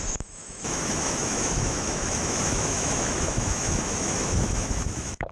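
Whitewater rapids rushing and splashing around a kayak, with spray and wind buffeting the camera's microphone. The noise drops out briefly about half a second in and again near the end.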